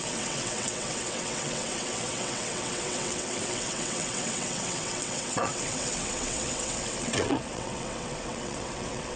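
Tongkol fish in tomato-chili sauce simmering and sizzling in a frying pan, a steady bubbling hiss. Two sharp clanks come about five and a half and seven and a half seconds in, the second as the glass lid goes on the pan.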